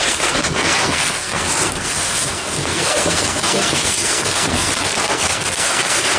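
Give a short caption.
Fabric of a Granite Gear compression dry sack and a down sleeping bag rustling and scrunching as the sleeping bag is stuffed into the sack by hand, in a continuous run of short scratchy rustles.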